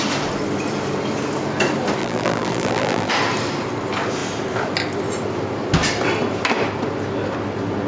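Long metal kitchen tweezers clinking and tapping against a small stainless-steel saucepan and a china plate, scattered knocks every second or so, the sharpest a little after five seconds in, over a steady low kitchen hum.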